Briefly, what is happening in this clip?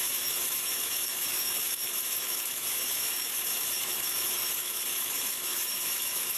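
Atlas 618 metal lathe running steadily, an even mechanical whir with a constant whine, while the tool bit scores a light witness mark around a small spinning workpiece.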